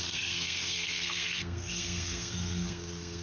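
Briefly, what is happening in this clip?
Kitchen cooking noise.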